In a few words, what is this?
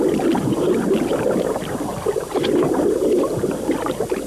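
water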